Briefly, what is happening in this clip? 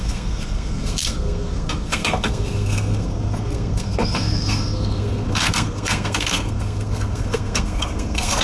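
Irregular sharp clicks and clacks of hands working the circuit breakers and cover of a residential breaker panel.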